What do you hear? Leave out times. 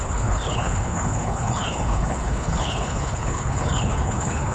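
Insects drone steadily.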